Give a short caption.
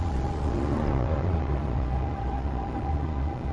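London Underground train standing at the platform: a steady low rumble with a constant hum.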